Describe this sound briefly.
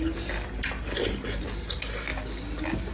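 Close-up eating sounds: mouth clicks and smacks of chewing, with fingers working rice on a metal plate, heard as many small irregular clicks.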